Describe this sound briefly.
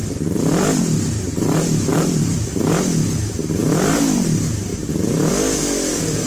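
Yamaha YZF-R15's single-cylinder engine revved in a quick run of about seven throttle blips, each rising and falling.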